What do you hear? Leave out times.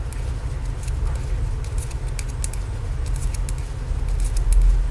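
Metal knitting needles clicking against each other in irregular clusters of light ticks as a row of knit stitches is worked in wool, over a steady low hum.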